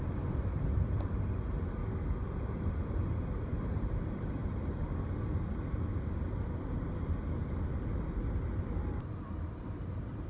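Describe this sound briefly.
Steady rumble of road and wind noise from a car driving along a highway, heard from inside the car.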